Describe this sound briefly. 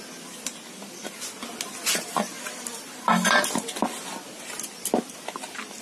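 Cookware and utensils clinking and knocking as cooked cakes are lifted out of the pot one by one.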